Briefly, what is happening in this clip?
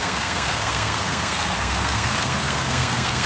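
Fountain jets spraying and splashing steadily into a concrete basin.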